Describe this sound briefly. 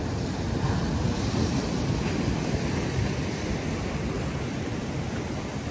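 Ocean swell breaking and washing over a rocky shore platform.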